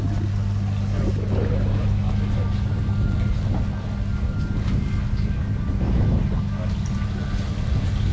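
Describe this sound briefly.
A boat's engine running with a steady low hum, with wind and water noise around it.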